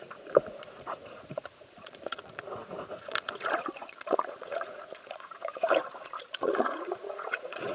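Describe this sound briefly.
Underwater water noise heard through a diving camera.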